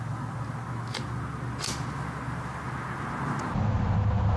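Two sharp cracks of .22 LR rifle fire, Winchester Hyper Velocity 40-grain rounds, about 0.7 s apart; the second is louder.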